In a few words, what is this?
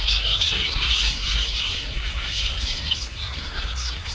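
birds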